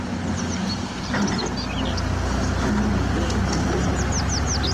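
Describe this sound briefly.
Heavy diesel engines running steadily as a hydraulic excavator works, with truck engines idling alongside.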